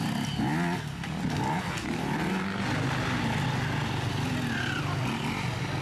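Enduro motorcycle engine running hard, its pitch rising and falling again and again as the throttle is worked.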